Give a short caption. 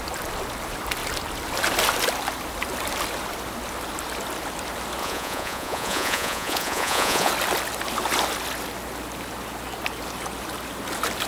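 Rushing, splashing water of a container ship's bow wave and wake, a steady wash that slowly eases and swells briefly a few times, over a faint low steady hum.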